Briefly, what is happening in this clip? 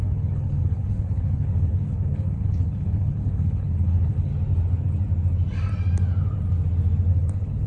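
British Shorthair mother cat purring steadily while nursing her newborn kittens, a low, even rumble.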